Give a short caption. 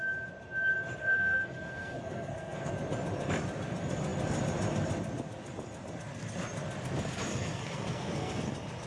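Heritage electric tram running along street rails with a steady rolling rumble.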